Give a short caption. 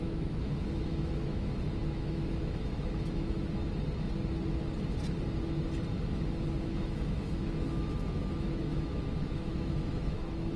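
Steady rumble of an Airbus A320's engines and airframe heard from inside the cabin while taxiing.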